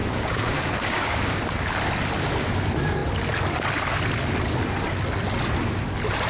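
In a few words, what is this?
waves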